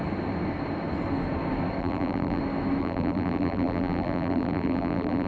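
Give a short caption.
Caterpillar hydraulic excavator running under load, heard from inside the cab as it digs and swings to load a dump truck.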